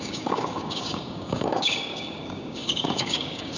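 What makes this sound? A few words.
tennis rally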